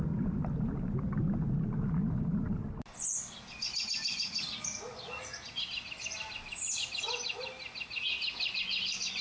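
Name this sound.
frog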